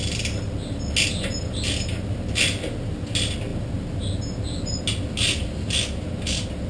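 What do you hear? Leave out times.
Socket ratchet tightening the timing belt tensioner bolts on a Ford Pinto SOHC engine.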